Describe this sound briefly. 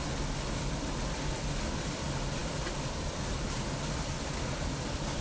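Small waterfall pouring over rocks into a river pool: a steady, unbroken rush of water.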